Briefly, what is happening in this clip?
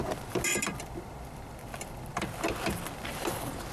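Hand-tool and handling noise in a car's dashboard: irregular clicks, knocks and rattles of a screwdriver and hard plastic parts in the heater blower opening under the glovebox, with a few longer scraping stretches.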